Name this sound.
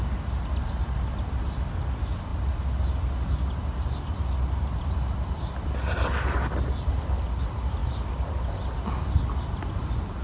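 insect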